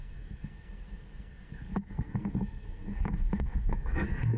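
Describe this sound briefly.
4x4 vehicle's engine running at low speed on a rough grass track, with a steady low rumble.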